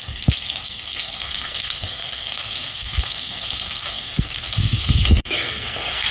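Freshly added chopped onions sizzling in hot mustard oil in a kadai: a steady frying hiss with a few soft knocks. The hiss breaks off for an instant about five seconds in and comes back louder.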